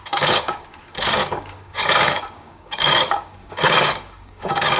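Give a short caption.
Wooden bowl blank being turned on a foot-powered pole lathe.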